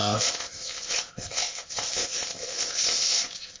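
Thin plastic wrapping crinkling and rustling as it is pulled off a hard carrying case, in irregular crackles that grow loudest about three seconds in.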